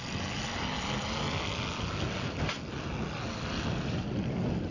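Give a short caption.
Demolition derby cars' unmuffled engines running and revving loudly.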